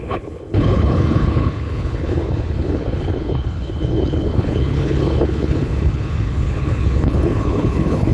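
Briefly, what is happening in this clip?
Wind buffeting the microphone.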